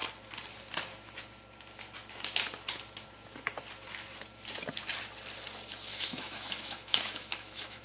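Hands handling unboxing packaging and accessories: scattered light clicks and rustles, busiest in the middle, over a faint steady hum.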